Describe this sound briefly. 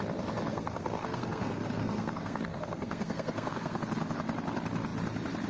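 Bell 212 helicopter hovering low, its two-bladed main rotor beating steadily over a high, steady whine from its twin turboshaft engines.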